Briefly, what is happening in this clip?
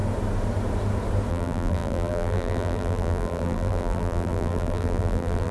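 Steady low hum over even background noise, with no change in level.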